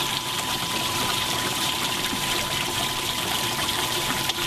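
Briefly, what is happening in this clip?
Water driven by a 3/4-horsepower pump streaming steadily into a 100-gallon stock-tank bait well.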